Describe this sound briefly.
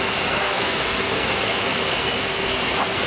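Hexacopter drone flying overhead, its six propellers making a steady whirring whine with a few held pitches.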